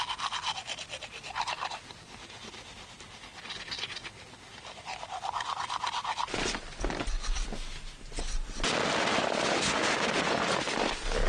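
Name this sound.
sleeping bag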